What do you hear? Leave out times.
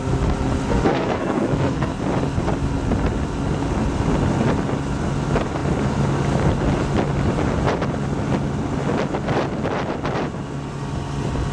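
Tiller-steered outboard motor running steadily at speed, pushing a small aluminium fishing boat, with water rushing past and wind buffeting the microphone.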